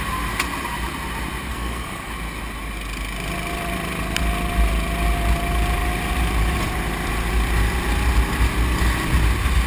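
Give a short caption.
Racing kart engine heard onboard, its pitch rising as the kart accelerates and falling as it slows for corners.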